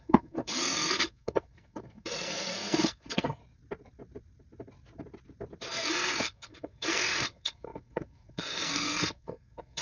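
Cordless drill/driver running in five short bursts, each about half a second to a second long, as it backs screws out of a wooden fence strip on a CNC wasteboard. There are faint clicks and handling noises between the bursts.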